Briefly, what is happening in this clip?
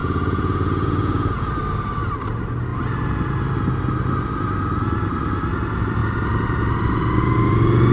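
Honda VFR800's V4 engine running under way, heard from the rider's seat.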